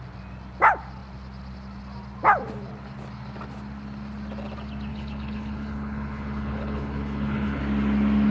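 Small long-haired dog giving two short, sharp barks about a second and a half apart, each falling in pitch. Under them a steady low motor hum grows louder through the second half.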